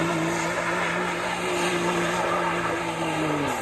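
Engine running at a steady speed, its pitch dropping as it slows near the end, then stopping abruptly.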